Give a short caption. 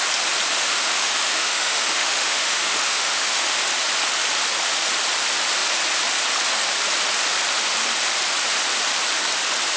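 A shallow, rocky mountain creek rushing over stones and small cascades.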